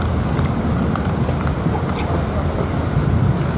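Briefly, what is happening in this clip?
Cat eating dry kibble from a plastic dish, its chewing giving scattered, irregular small crunching clicks over a steady low background rumble.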